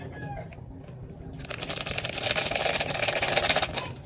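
Ariel detergent poured from a small plastic bag into a tub of powder. A steady, grainy hiss starts about one and a half seconds in.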